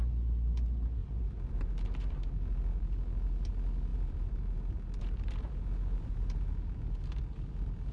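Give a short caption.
Car driving in heavy rain, heard from inside: a steady low rumble of engine and road noise, with a handful of faint, scattered ticks.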